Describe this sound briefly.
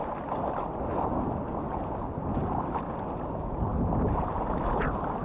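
Ocean water rushing and splashing right at an action camera's microphone.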